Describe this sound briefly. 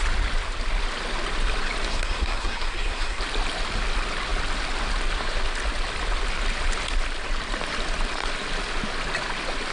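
Mountain stream rushing steadily over rocks beside rock pools.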